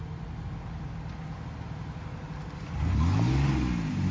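Jeep Wrangler's engine running low and steady, then revved twice from about three seconds in, the pitch rising and falling each time, under load as it crawls up a rocky step.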